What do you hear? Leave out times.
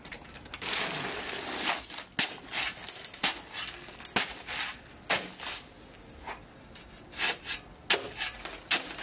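A shovel blade stabbing and chopping into a paper bag of concrete mix lying in a rusty steel wheelbarrow, a string of sharp uneven knocks and scrapes.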